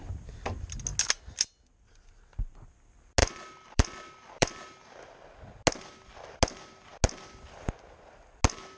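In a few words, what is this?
rifle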